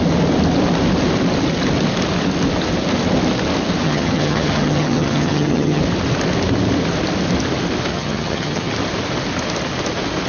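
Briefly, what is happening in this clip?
Rain falling steadily through a thunderstorm.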